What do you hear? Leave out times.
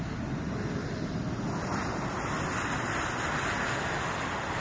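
Distant roar of the Emirates Airbus A380-861's four Engine Alliance GP7200 turbofans as the jet rolls out along the runway after landing.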